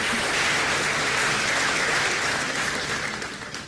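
A large audience applauding steadily, then dying away near the end.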